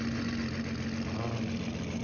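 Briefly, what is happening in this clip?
Ferrari V12 engine idling.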